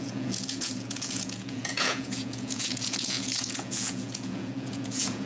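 A foil Pokémon booster pack being cut open with scissors and crinkling as it is handled, in short irregular crackles. A steady low hum runs underneath.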